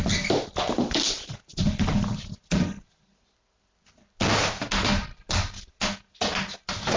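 A person bumping and tumbling around with heavy thumps and knocks. There is a run of impacts, a break of about a second and a half a little before halfway, then another run.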